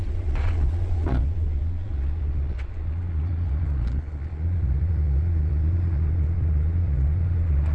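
2021 Chevrolet Corvette Stingray's 6.2-litre V8 idling with a steady low hum. A few knocks and clicks sound over it, the sharpest about one and a half seconds in.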